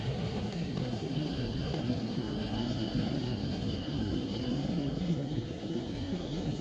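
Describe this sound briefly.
Boeing 777 jet engines at takeoff power heard from inside the cabin through the takeoff roll, lift-off and climb.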